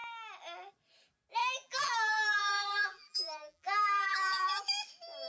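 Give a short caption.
A young child singing: one long held note, a short pause.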